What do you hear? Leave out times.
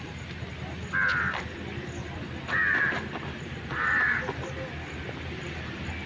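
A crow cawing.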